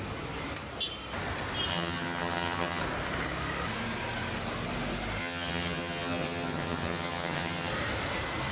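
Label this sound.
traffic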